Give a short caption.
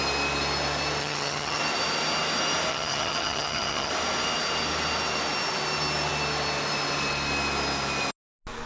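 2009 Subaru WRX's turbocharged flat-four making full-throttle pulls on a chassis dyno in fourth gear.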